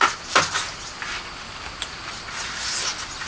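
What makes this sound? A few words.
hand tools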